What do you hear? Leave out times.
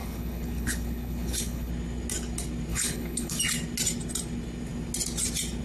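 Two metal spoons scraping and clicking against each other and against a cast iron skillet while creamed spinach is shaped into quenelles: a scattering of short, light scrapes and clicks.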